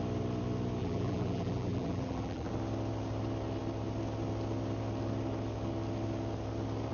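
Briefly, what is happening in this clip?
Titan Tornado II light aircraft's engine and propeller droning steadily, heard from inside the cockpit on a landing approach.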